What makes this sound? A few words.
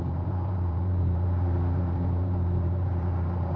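engine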